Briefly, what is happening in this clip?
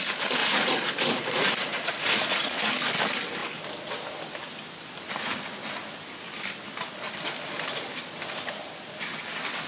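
A degu rustling and crinkling paper towels and shuffling through hay bedding as it gathers nesting material, in irregular bursts separated by quieter stretches.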